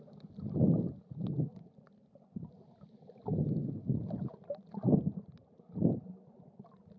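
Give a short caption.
Water sloshing and gurgling against an iPhone's sealed waterproof case held underwater, heard muffled from inside the case as irregular low thumps and swishes.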